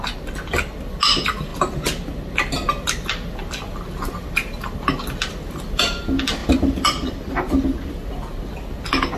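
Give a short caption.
Someone eating bakso meatball soup: chewing and mouth sounds, broken by irregular sharp clicks.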